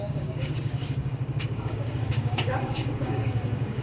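A steady low rumble with faint, muffled voices and a few scattered clicks.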